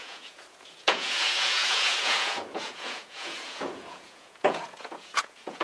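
A harsh rubbing or scraping noise starts suddenly about a second in and lasts about a second and a half, followed by a few sharp knocks near the end.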